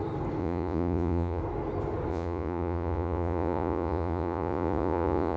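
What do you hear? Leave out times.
Delhi Metro train running at speed, heard from inside the carriage: a steady rumble of wheels on rail with a faint whine and occasional light clicks.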